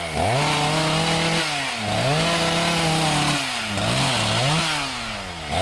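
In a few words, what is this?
chainsaw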